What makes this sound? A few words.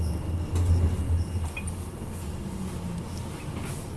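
tram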